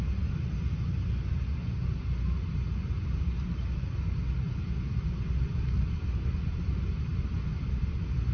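Steady low rumble inside the cabin of a Boeing 777-200ER airliner on the ground before takeoff, its engines running.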